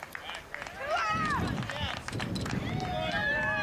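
Several overlapping voices shouting and calling at a youth baseball game, starting about a second in and growing louder toward the end, with no clear words.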